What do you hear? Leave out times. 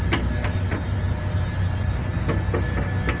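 Backyard chickens calling.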